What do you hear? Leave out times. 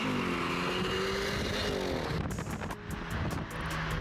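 BMW 328i's turbocharged four-cylinder through an AWE axle-back exhaust, heard from a car driving alongside as it accelerates.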